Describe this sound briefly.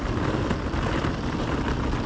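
Steady city street ambience: a continuous low rumble of road traffic with a hiss over it.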